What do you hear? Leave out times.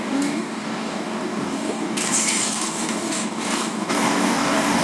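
Heavy vehicle engines running steadily at a street work site.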